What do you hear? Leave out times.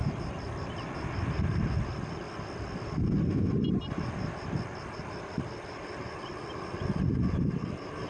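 CFM56 jet engines of a Boeing 737-800 running at low power as it rolls along the runway after landing, a steady distant jet noise. Several brief low rumbles break through it.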